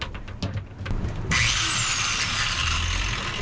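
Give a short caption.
Corded angle grinder handled with a few clicks and knocks.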